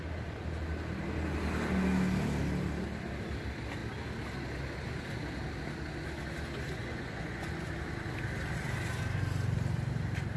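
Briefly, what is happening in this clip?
Road traffic.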